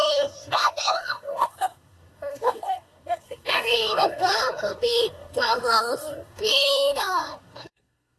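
Children's high-pitched voices exclaiming and vocalizing excitedly in short bursts, with no clear words, broken by a brief silent gap near the end.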